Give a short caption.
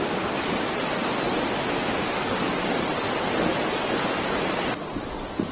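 Brown floodwater rushing and churning, a steady loud roar of water.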